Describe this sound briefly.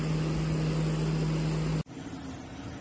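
An electric fan running close to the microphone.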